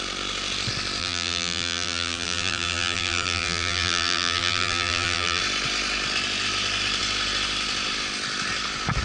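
Chainsaw running at a steady speed, with a few sharp knocks near the end.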